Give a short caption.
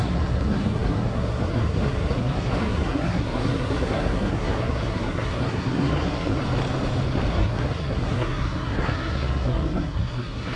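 Motorcycle riding at road speed: wind rushing over the microphone, with the engine running steadily underneath.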